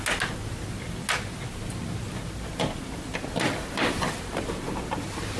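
Small plastic clicks and taps, about eight of them at uneven intervals, as a front-panel USB 2.0 header connector is worked by hand onto a motherboard's pin header.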